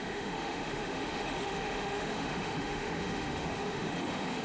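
Empty CSX coal cars rolling past close by, with a steady noise of steel wheels running over the rails.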